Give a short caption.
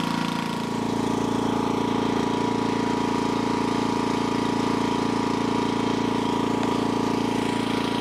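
Homelite portable generator's engine running at a steady speed.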